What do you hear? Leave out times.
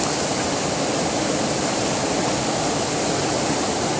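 Steady rush of river water pouring over a weir and churning through the rocky rapids below it.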